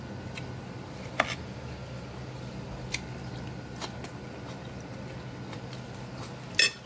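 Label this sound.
fork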